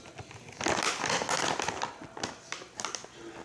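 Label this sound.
candy bag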